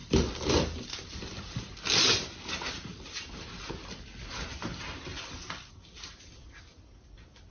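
Velcro straps on a cricket batting pad being ripped open and pressed shut as the pad is strapped onto a leg, with one loud rip about two seconds in. A knock and some rustling of the pad come before and after it.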